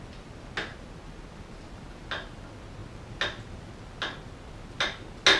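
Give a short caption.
Sharp mechanical clicks from the bicycle's handlebar parts being worked by hand.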